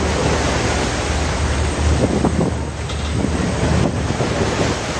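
Seawater rushing and splashing along the hull of a large fishing boat under way, with wind buffeting the microphone and a steady low hum underneath.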